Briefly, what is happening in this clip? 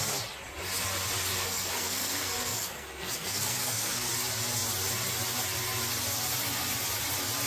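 Line trimmer running at speed while cutting grass along a path edge, with the throttle eased off briefly several times.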